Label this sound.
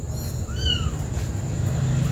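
kitten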